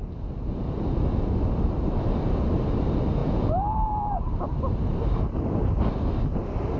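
Wind rushing over a helmet-mounted microphone on a supermoto motorcycle coasting downhill with its engine off. A short high tone sounds about three and a half seconds in.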